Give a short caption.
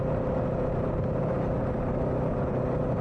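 Motorcycle engine running at a steady cruise, heard from the rider's seat, with a constant hum that holds one pitch and an even rush of riding noise.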